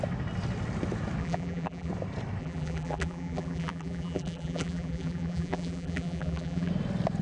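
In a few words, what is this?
street traffic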